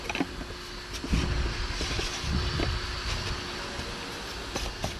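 Hands fitting an oil filter cartridge and its housing cap into place: a few light clicks over low rumbling handling noise, with a faint steady hum underneath.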